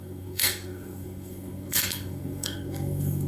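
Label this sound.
hand tool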